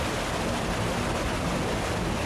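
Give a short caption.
Small waterfall pouring over boulders into a rocky stream pool: a steady rush of water.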